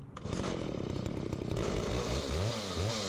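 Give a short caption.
Chinese-clone Stihl MS660 two-stroke chainsaw with a 42-inch bar, mounted in a chainsaw mill, ripping a slab from a dense, dry red gum eucalyptus log.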